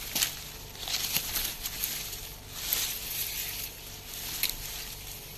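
Dry leaves and grass rustling in short, irregular bursts as the plants are handled.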